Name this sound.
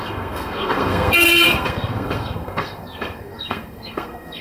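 vehicle horn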